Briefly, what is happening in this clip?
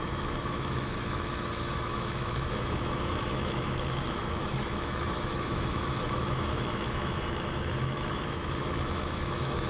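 Homemade paramotor's engine and propeller running steadily in flight.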